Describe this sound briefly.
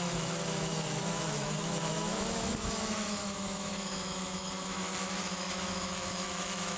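Quadcopter drone's propellers and motors buzzing, heard up close from the camera mounted on it, with a steady high whine on top.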